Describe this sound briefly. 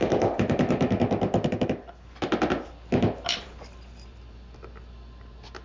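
A handheld power driver driving screws into a wooden newel post.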